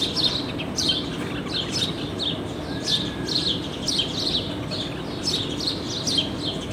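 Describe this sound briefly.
Birds chirping in the trees.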